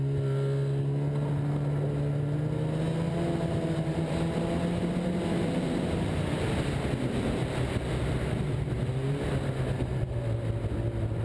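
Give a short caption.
Ski-Doo snowmobile engine running under throttle, its pitch rising and falling as the rider speeds up and eases off.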